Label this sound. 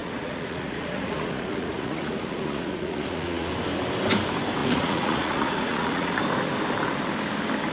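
vehicle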